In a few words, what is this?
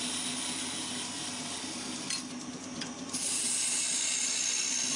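wood lathe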